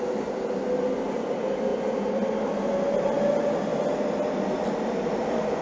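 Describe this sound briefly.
Seibu 6000 series electric train running through the subway tunnel, heard from inside the car: steady running noise of wheels on rails.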